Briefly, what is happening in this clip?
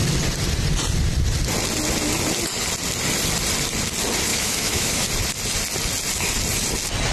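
A steady, loud hiss and crackle of chicken fat and juices sizzling on the hot charcoal under the spit-roasting chickens, over a low rumble.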